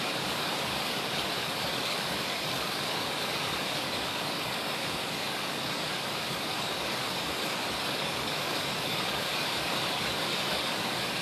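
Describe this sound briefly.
Heavy monsoon rain pouring steadily: a dense, even hiss of downpour with no let-up.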